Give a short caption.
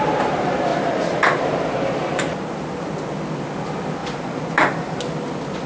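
Table tennis being played: a ping-pong ball clicking sharply off paddles and the table. There are a few single hits with gaps between them.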